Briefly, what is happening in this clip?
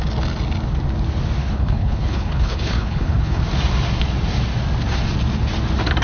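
Wind buffeting the microphone in a steady low rumble.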